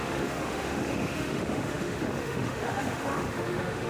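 Motorcycle engine running steadily while riding along, with wind buffeting the microphone.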